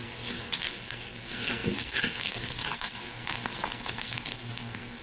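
Thin Bible pages being leafed through on a lectern: faint, irregular rustles and crinkles of paper.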